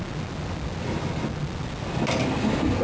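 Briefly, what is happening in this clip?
Compound bow in a bench bow press being handled while its bowstring is put back on.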